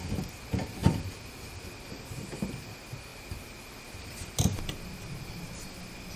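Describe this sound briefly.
Metal clicks and knocks as a valve spring height micrometer is fitted and adjusted on an aluminium cylinder head.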